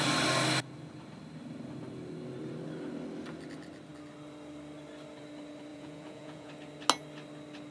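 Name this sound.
wood lathe sanding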